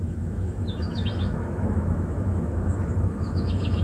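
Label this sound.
bird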